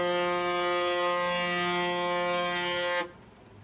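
Vehicle horn held in one long, steady blast that cuts off suddenly about three seconds in.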